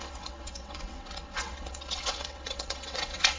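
Clear plastic wrapper crinkling in irregular crackles as it is handled and opened.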